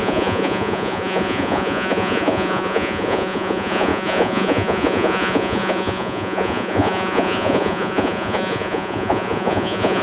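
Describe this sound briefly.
Freight train of covered hoppers and tank cars rolling past close by: a steady rumble of steel wheels on rail, with wheels clicking over rail joints.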